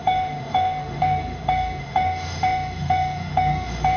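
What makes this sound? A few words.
crossing bell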